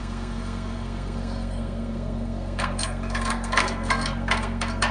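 Steady machine hum, then from about halfway through a quick, irregular run of short, sharp metallic knocks on a steel trailer frame, some of them ringing.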